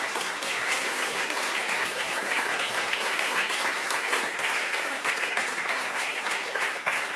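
Lecture-hall audience applauding steadily at the end of a talk.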